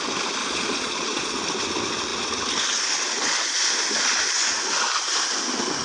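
Water gushing steadily out of a large irrigation pipe into a channel, with heavier splashing from about two and a half to five seconds in as a person ducks into the falling stream.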